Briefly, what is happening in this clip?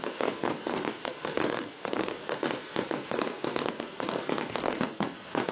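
Fireworks display.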